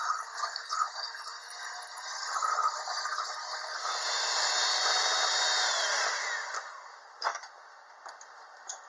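Electric hand mixer running, its beaters creaming butter, sugar and flour in a stainless steel bowl. It grows louder toward the middle, then winds down with a falling whine about six and a half seconds in, followed by a short knock.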